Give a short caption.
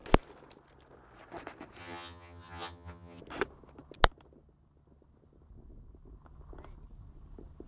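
Close rustling and crunching on a phone's microphone as it is handled near the grass.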